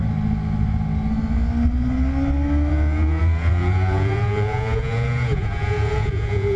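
2009 Kawasaki ZX-6R's inline-four engine under hard acceleration: the revs hold for a couple of seconds, then climb steadily in second gear. About five and a half seconds in, a quick upshift to third drops the pitch.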